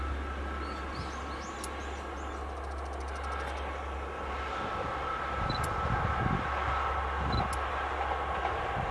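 Kyoto Tango Railway "Tango no Umi" diesel express train approaching, its engine sound slowly growing louder, with irregular low buffeting from about halfway through.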